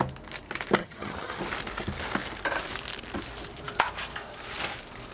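Clear plastic bag crinkling and rustling, with small clicks and knocks, as a microinverter wrapped in it is lifted out of a foam-lined cardboard box.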